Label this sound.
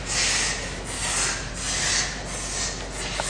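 breathing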